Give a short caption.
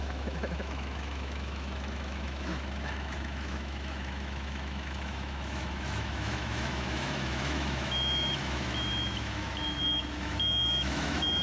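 Diesel engines running under load, the engine note rising and falling as the Mitsubishi J44 jeep's 4DR5 diesel tows a Bomag road roller on a strap.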